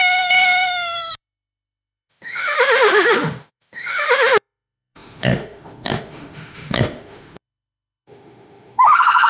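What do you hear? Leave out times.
A run of short animal calls cut one after another.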